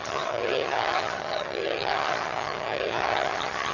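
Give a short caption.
Arena crowd noise at a college basketball game, with a basketball bouncing on the hardwood court.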